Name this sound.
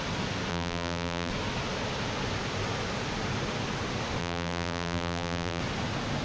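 waterfall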